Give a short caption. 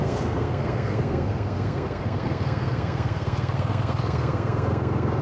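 Wind rumbling on the microphone of a camera carried on a motorbike riding fast, over the bike's engine and road noise.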